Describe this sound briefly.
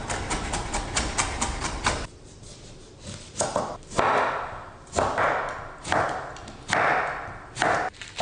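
Chef's knife cutting ginger on a wooden cutting board.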